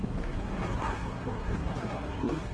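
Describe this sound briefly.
Water splashing as a capsized sea kayak is rolled back upright.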